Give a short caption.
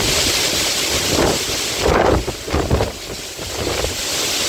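Gusty storm wind rushing through leafy trees.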